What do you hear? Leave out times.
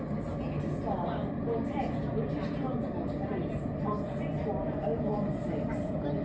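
Elizabeth line Class 345 train running through a tunnel, heard from inside the carriage: a steady rumble with a motor hum and a whine.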